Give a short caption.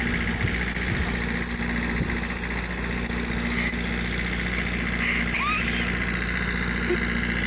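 A steady mechanical hum, like an engine running at a constant speed, with a few brief faint sounds and light clicking on top.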